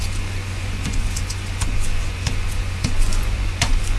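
Dot paint marker dabbed onto cardboard strips on a table: irregular light taps, one or two a second, the loudest a little before the end. A steady low hum runs underneath.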